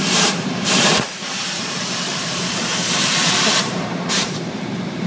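Oxy-fuel cutting torch hissing in blasts as it blows through the red-hot nut on the strut shaft: two short bursts, then a long steady hiss of a couple of seconds, and a short burst near the end, with a single sharp click early on.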